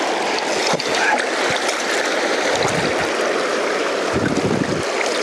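Fast river water rushing steadily, with a few brief low bumps along the way.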